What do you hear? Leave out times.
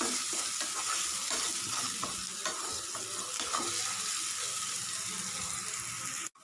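Grated carrot and onion sizzling in oil in a non-stick pan as a spatula stirs it.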